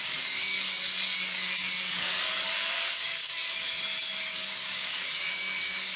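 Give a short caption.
Angle grinder grinding a steel leaf-spring machete blank to shape: a steady, mostly high-pitched grinding hiss over the grinder motor's hum.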